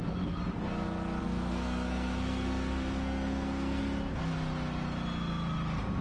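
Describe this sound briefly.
A Miata's swapped LS3 6.2-litre V8 heard from inside the stripped race-car cabin, pulling hard on track.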